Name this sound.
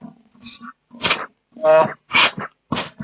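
bag valve mask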